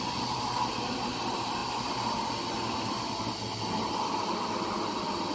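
Zipline trolley pulleys running along the steel cable during a ride: a loud, steady whirring rush.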